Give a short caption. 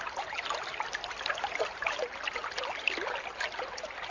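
A small stream of water pouring from a spout into a koi pond, a steady trickling splash with a dense patter of droplets.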